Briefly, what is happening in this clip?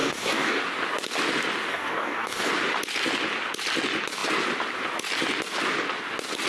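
A 20-shot, 30 mm consumer firework cake (Weco 'Magnolia') firing its full sequence.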